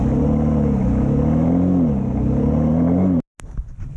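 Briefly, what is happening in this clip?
An adventure motorcycle's engine, heard close up from on board, revving up and down repeatedly while riding a muddy trail.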